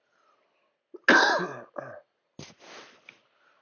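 A man coughing: one loud cough about a second in, a shorter one right after, then a brief noisy breath.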